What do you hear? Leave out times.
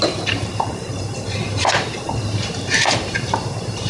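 Chef's knife cutting through a raw carrot onto a cutting board, squaring off its sides.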